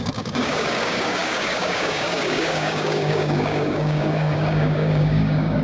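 Racing speedboat's engine running flat out as the boat passes: a loud, even noise with a steady low drone that grows stronger about three seconds in.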